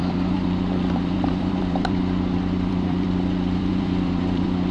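Fishing boat's engine running steadily at idle, a constant low hum, with a single faint click about two seconds in.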